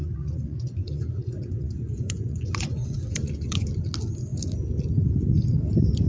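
Beagle chewing a raw chicken breast bone: wet chewing with sharp crunches and cracks of the bone, several close together from about two to four seconds in.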